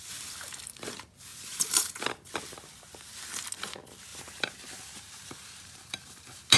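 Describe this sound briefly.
Thick yellow slime stretched, pulled and torn by hand, giving sticky crackling and popping.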